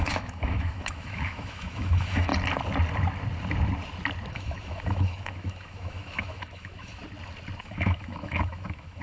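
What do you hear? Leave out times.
Kayak paddle strokes splashing and river water rushing over a plastic whitewater kayak running shallow rapids, with frequent irregular splashes and knocks.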